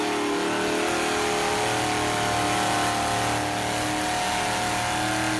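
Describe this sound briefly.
Mud-bogging limousine's engine running hard at high revs.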